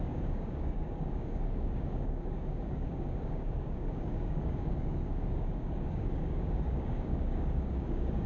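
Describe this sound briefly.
Diesel engines of heavy earth-moving machinery running steadily.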